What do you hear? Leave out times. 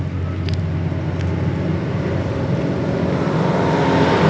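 A motor vehicle passing by.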